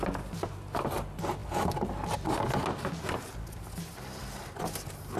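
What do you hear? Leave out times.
Plastic radiator fan shroud clacking and scraping against the radiator and fan as it is worked down into place.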